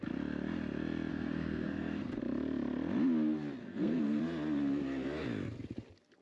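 Kawasaki KX motocross bike's engine running hard, its revs rising sharply twice before dropping away near the end. A short rising whoop follows the engine.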